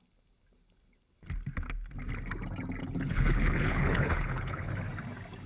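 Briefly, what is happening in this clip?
Scuba diver breathing through a regulator underwater.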